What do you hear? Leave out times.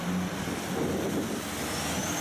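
Heavy trucks' diesel engines running as they pull through a turn and drive past one after another, the engine note rising and falling as they accelerate and change gear.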